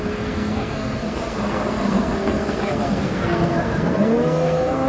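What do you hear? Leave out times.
Autocross race cars running on a dirt track, their engines repeatedly revving up and dropping back as they accelerate and lift off through the course.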